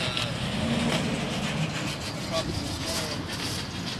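A steady low rumble, like a motor running, under faint background voices, with one sharp click about a second in.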